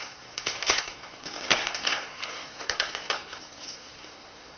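Aluminium foil crinkling and crackling as it is pulled open from around a roasted ham, in several bursts with a few sharp clicks among them. It stops about three and a half seconds in.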